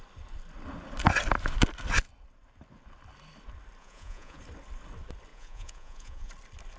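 Gillnet being hauled by hand into a boat: rustling of wet mesh and knocks of handling against the gunwale, with a louder burst of rustling and knocks about a second in.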